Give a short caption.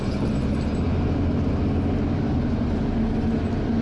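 Steady drone of a coach bus's engine and road noise heard from inside the cabin.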